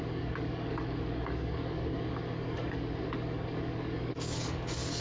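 Steady low hum with a few faint ticks. About four seconds in, an aerosol spray-paint can starts hissing in a run of short, quick bursts, laying on a light coat.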